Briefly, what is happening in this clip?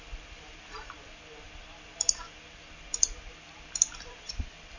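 Computer mouse buttons clicking.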